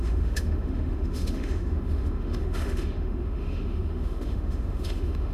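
A person chewing a mouthful of spicy chicken sandwich with the mouth closed, with a few soft wet mouth clicks, over a steady low hum inside the car cabin.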